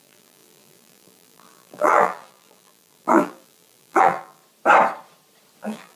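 Shih Tzu barking five times in short single barks, the last one softer: demand barking for a drink of water.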